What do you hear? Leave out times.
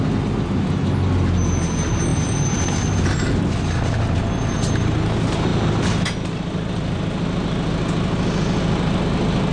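Scania MaxCi low-floor city bus's diesel engine running as the bus drives, heard from inside the passenger cabin with road and body noise.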